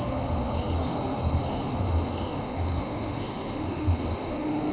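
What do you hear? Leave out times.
Steady chorus of crickets and other insects: one continuous high trill.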